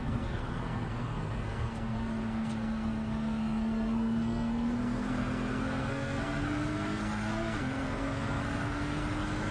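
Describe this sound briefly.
Nissan GT-R R35's twin-turbo V6 heard from inside the cabin at speed, with heavy road and wind noise.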